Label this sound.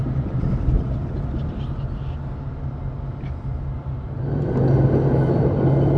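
diesel locomotive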